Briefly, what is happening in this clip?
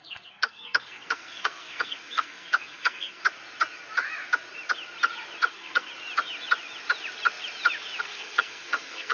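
Young Aseel chicks peeping.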